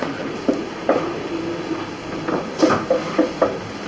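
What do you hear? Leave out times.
Scattered light knocks and shuffles, about a dozen spread irregularly, from two people moving about together on a hoverboard.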